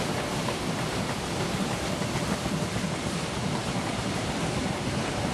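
Automatic folder gluer for corrugated cardboard boxes running, a steady even mechanical rush as flat box blanks feed through it.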